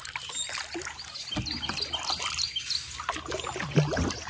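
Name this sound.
birds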